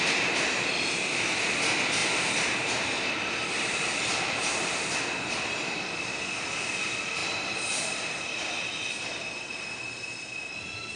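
Subway train running through the station with its wheels squealing in one steady high tone over the rumble, and clacking from the wheels. The noise eases off near the end.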